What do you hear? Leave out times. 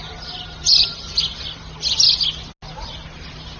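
Bird chirping laid on as a loop: clusters of short high chirps.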